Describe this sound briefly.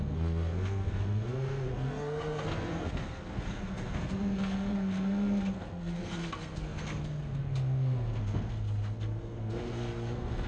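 Folkrace car's engine heard from inside the stripped cabin, driven hard: its pitch climbs under acceleration and drops back again and again through gear changes and corners, with frequent knocks and rattles through the body.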